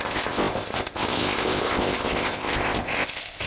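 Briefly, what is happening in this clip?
A plastic mailing bag crinkling and rustling as it is torn open and handled, a dense papery rustle with a few sharp crackles.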